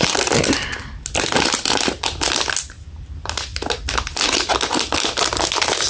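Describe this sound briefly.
Silver foil blind bag crinkling and crackling as hands squeeze and work it open.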